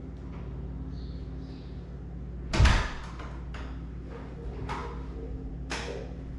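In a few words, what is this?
door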